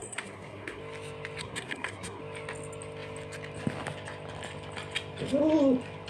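A puppy gives a short bark about five and a half seconds in and another near the end. Under them runs the steady hum of an electric fan, with light clicks from the play.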